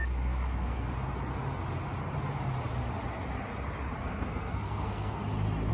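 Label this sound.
motorcade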